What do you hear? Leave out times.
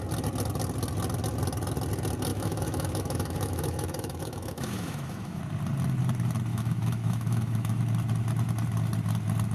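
Mud trucks' engines running and revving hard. The engine pitch holds steady for stretches, briefly rises and falls.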